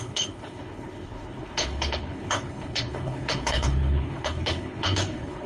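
A wooden spoon stirring an oily dressing in a small ceramic bowl, knocking against the bowl in faint, irregular clicks.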